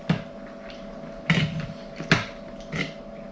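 A person eating with a fork: a couple of sharp clicks of the fork on the plate and short bursts of chewing and breathing noise, over a faint steady hum.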